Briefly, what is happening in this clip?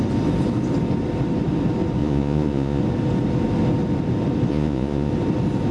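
Steady cabin roar inside an Airbus A320-200 in flight, heard from a window seat by the wing: jet engines and rushing air, with two faint steady hums, one about an octave above the other.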